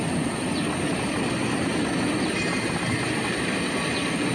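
Boeing 787-8 airliner's jet engines running steadily as it rolls along a rain-soaked runway, an even rumble with hiss mixed in.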